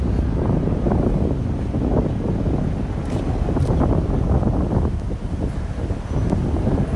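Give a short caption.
Wind buffeting the microphone.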